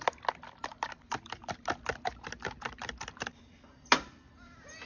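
A rapid run of sharp clicks or taps, about six a second, stopping after roughly three and a half seconds, then one loud sharp knock about four seconds in.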